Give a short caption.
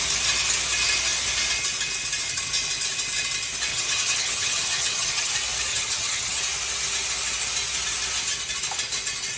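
Automatic nail-sorting machine running steadily: a dense metallic rattle of nails in the vibratory bowl feeder and on the rotary inspection disc, over a low hum that cuts out a few times.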